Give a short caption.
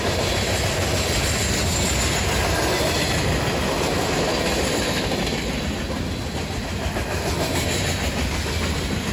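Freight cars of a long mixed train (boxcars, covered hoppers, gondolas) rolling past: a steady rumble of steel wheels on rail, with repeated clicking as the wheels cross rail joints.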